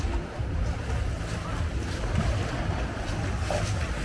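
Sea waves washing and splashing against a stone waterfront wall, mixed with wind rumbling on the microphone.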